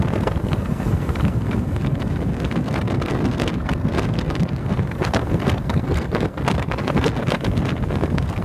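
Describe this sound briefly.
Wind buffeting the microphone on a moving motorcycle, with the Yamaha's engine running steadily underneath.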